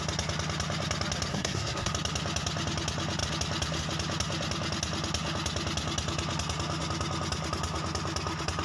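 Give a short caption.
5 kVA biogas-fuelled generator set's engine running steadily at constant speed.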